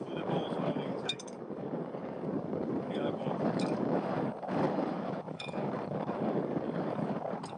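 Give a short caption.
Wind buffeting the microphone, with a few short metallic clinks from the steel Speedy moisture tester being handled.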